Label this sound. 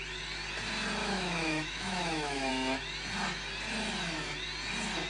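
power carving tool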